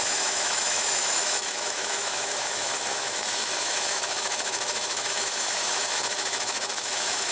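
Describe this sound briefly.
Fiber laser engraving machine deep-engraving a metal buckle: a steady buzzing hiss over a low hum, its texture changing a few times as the engraving goes on.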